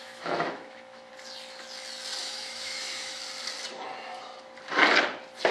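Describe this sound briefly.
Hand tool prying and scraping a parting plane off the edge of a model-jet mold part.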